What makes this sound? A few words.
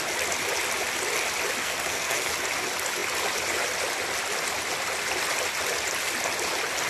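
stream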